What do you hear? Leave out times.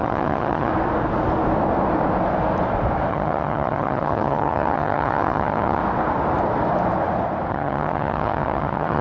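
Steady noise of heavy motorway traffic: lorries and cars passing at speed, mostly tyre noise on the road surface.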